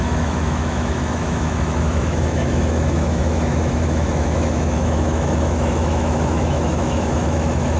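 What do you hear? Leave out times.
Steady jet airliner cabin noise in flight: the engines' low drone and rushing air heard from inside the cabin, unchanging throughout.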